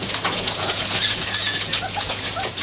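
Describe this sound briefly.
Several pet rats chewing peas, a steady stream of fast small clicks and crunches, over a low steady hum.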